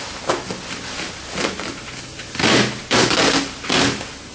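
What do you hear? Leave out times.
Red cohesive bandage being pulled off its roll and wrapped around a splinted dog's leg, making brief crackling peels.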